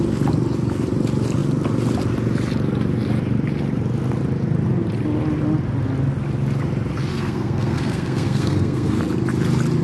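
Motor vehicle engines running steadily, with scattered light clicks over the top.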